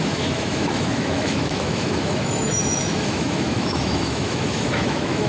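Steady low outdoor background rumble with a few faint light taps scattered through it.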